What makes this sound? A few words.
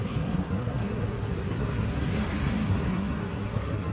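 traffic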